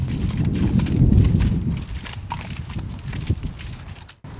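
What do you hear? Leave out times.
A horse moving about, its hooves on the ground, over heavy low rumbling noise.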